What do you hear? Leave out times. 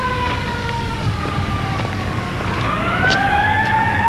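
Emergency vehicle siren wailing.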